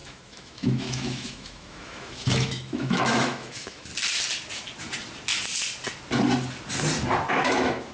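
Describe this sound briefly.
Kitchen dishes and utensils being handled.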